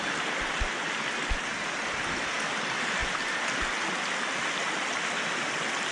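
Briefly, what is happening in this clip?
Shallow river water rushing steadily around people wading across it, with a few soft thumps.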